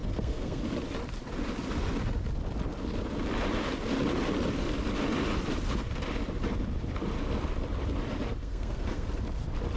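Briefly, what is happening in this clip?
Wind buffeting the microphone of a moving snowboarder, over the continuous scrape of a snowboard's edges carving on groomed snow.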